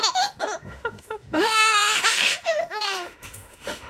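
A baby laughing in high-pitched bursts: a short laugh at the start, a long belly laugh about halfway through and a shorter one after it, dying down near the end.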